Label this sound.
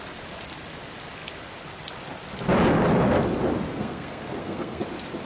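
rain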